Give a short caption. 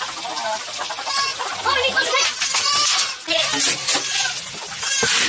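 Goats and chickens calling in a barnyard, over repeated knocks and rattles of feed being scooped and plastic buckets being handled.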